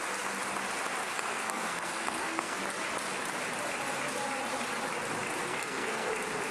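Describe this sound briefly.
A crowd applauding steadily, with dense continuous clapping.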